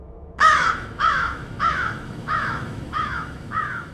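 A bird calling in a run of short, evenly spaced calls, about three every two seconds, starting about half a second in and growing steadily fainter.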